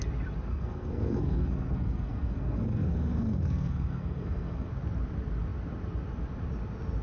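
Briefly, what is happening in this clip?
Steady road and engine rumble from inside a moving vehicle on the highway.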